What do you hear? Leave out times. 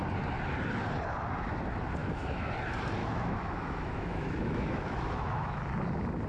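Wind rushing over the camera microphone of a moving bicycle: a steady low rumble with a few swells that come and go.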